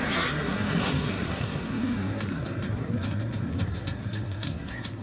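Road and engine noise of a car driving, heard from inside the cabin: a steady low rumble. From about halfway through, faint sharp ticks come in over it.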